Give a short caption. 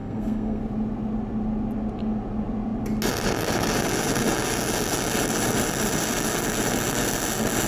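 Flux-core arc welding with a Millermatic 141 wire-feed welder on 3/16-inch steel.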